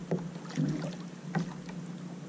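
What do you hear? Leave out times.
Small waves lapping and slapping against a kayak hull.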